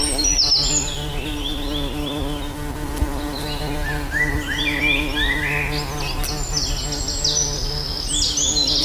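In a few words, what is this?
bird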